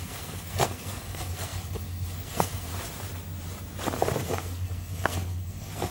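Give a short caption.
Footsteps and the rustle of cloth robes, with a handful of irregular soft knocks, over a steady low hum.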